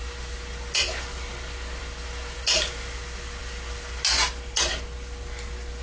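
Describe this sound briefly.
A spatula stirring beef, peppers and mushrooms in a wok, scraping and knocking against the pan in about six sharp strokes spread through, over a faint steady hum.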